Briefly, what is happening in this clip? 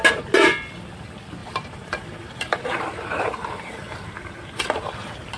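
Chicken pieces and chicken liver frying in masala in a pot, stirred with a spoon: a soft sizzle and scraping.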